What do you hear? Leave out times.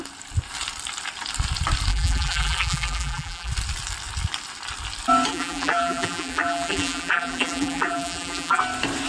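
Kerala sambar tempering of shallots, dried red chillies and curry leaves sizzling in hot oil while being stirred, the spoon clinking repeatedly against the pan.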